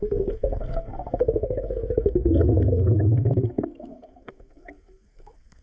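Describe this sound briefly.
Water splashing and sloshing against a camera at the surface.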